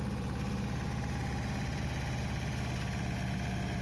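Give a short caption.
Pasquali 997 30 hp tractor engine running steadily under load while driving an Agrimaster Yoyo flail mower through grass and brambles.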